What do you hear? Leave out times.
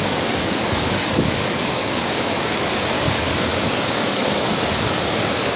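Waterfall pouring down a high rock face into a plunge pool: a steady, even rush of falling water.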